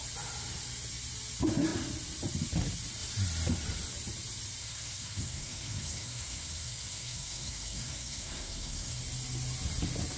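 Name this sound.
tool handling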